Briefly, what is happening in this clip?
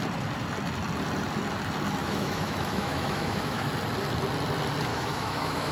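00-gauge model trains running on the layout: a steady whirring rumble of small electric motors and wheels on the rails.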